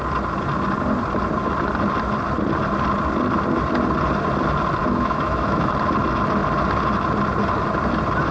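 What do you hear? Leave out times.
Steady rushing airflow over the microphone of a camera mounted on a hang glider in flight, with a thin steady tone running underneath.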